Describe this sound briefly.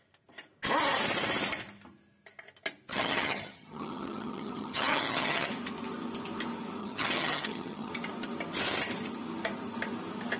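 Power impact wrench run in about seven short bursts, hammering the clutch pressure plate bolts tight against the flywheel.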